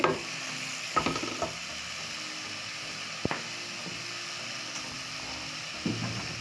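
Chopped spinach, onions and green peppers sizzling in oil in a metal pot, stirred with a wooden spoon that scrapes and knocks against the pot, with a sharp knock about three seconds in and more stirring near the end.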